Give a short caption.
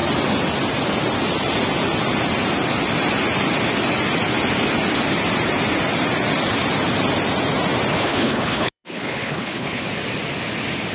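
Floodwater pouring through a dam's open spillway gates: a loud, steady rush of falling water and spray.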